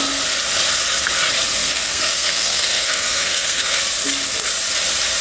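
Diced bacon, onion, carrots and celery sizzling steadily in bacon grease in an enamelled cast-iron Dutch oven, with a silicone spatula stirring through the pan as freshly pressed garlic goes in.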